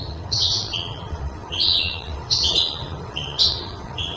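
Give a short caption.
European goldfinch of the large 'major' race singing from its cage.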